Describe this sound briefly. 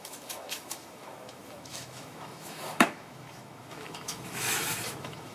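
Steel bricklaying trowel scraping and clinking against wet mortar and a concrete breeze block: a run of short scrapes and taps.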